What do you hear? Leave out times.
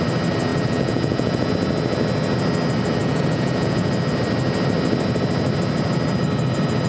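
Helicopter engine and rotor noise heard from inside the cabin in flight: a loud, steady drone with a thin high-pitched whine running over it.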